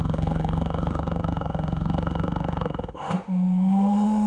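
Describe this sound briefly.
Snow leopards calling.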